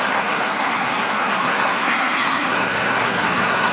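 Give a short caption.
Truck engine idling steadily at an even pitch and level.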